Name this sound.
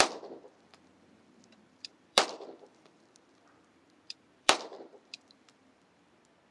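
pistol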